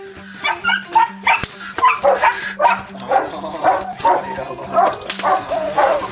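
German shepherd puppy barking in a quick run of short, high barks, about three a second, while tugging at a rag.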